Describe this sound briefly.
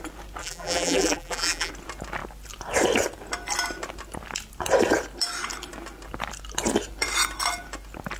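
Close-miked eating sounds: spoonfuls of soft tofu in chili-oil broth slurped and chewed.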